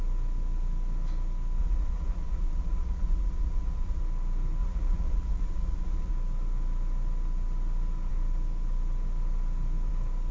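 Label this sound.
room hum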